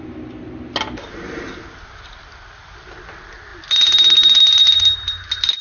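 Small brass bell on a restored Structo Diamond T fire-truck toy, shaken so it rings rapidly with a steady high ring for nearly two seconds, then struck a couple more times and left to ring out. A light click about a second in.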